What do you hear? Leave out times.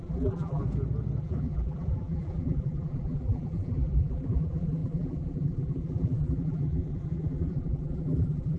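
Motorcycle engine running at low road speed, heard as a steady low rumble mixed with wind noise on a bike-mounted camera.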